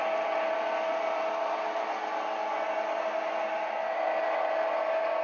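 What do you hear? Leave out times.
Model trains running laps on their track: a steady electric-motor whine with several fixed tones and a rolling hum.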